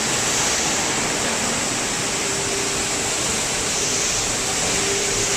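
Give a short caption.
Rigid-plastic washing line running: a steady, loud rushing noise of machinery and water.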